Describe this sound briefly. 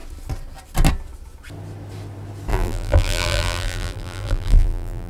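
Kitchen handling sounds from flat breads being worked on a hot pan with a gloved hand.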